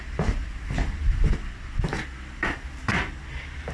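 Footsteps on a concrete garage floor: light knocks and clicks about every half second, over a faint low steady hum.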